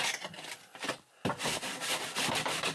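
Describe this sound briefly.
A snow brush sweeping snow off a car's windshield in repeated, irregular scraping strokes against the glass.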